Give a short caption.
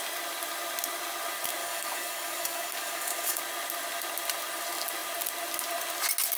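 Kitchen clatter of a metal saucepan and utensils: knocks, clinks and scraping in several short takes over a steady background hum.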